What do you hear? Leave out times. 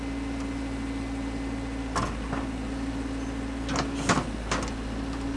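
Caterpillar backhoe loader's diesel engine running steadily while the backhoe arm digs, its note dipping briefly a few times, with scattered sharp clanks.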